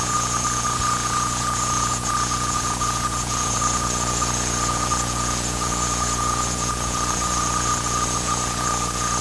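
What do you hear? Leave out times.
A steady high-pitched whine over a low electrical hum and constant hiss, unchanging throughout: noise on an old videotape's soundtrack rather than game sound.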